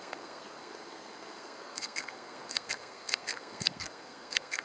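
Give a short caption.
Great spotted woodpecker pecking at peanuts through the wire mesh of a feeder.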